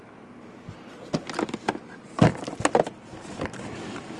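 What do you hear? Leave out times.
Shrink-wrapped metal trading-card tins being handled and set down on a table: irregular knocks and clunks.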